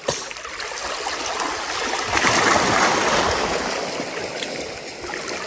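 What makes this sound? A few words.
waves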